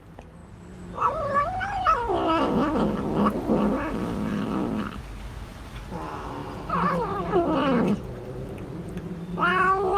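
Tabby cat vocalizing while it eats, making three long, wavering, moaning calls; the middle call falls in pitch.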